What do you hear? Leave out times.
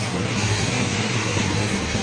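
Steady low rumble of urban outdoor background noise, traffic-like, continuous with no distinct events.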